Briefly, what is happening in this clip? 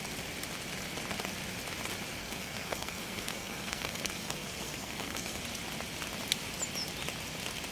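Steady rain falling, an even hiss with scattered louder single drops ticking throughout.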